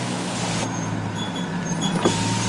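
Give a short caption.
A vehicle engine running steadily at low speed, heard from inside a slowly moving vehicle, with a few faint clicks and knocks.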